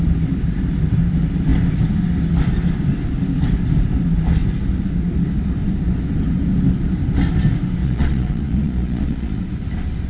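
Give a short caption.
Railway passenger coaches rolling past at low speed: a steady rumble of wheels on rails, with a few irregular clicks from the wheels and running gear.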